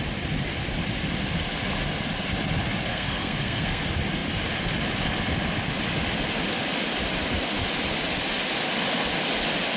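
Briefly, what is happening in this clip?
Small sea waves breaking and washing over shallow water and rocks at the shoreline, a steady hiss of surf.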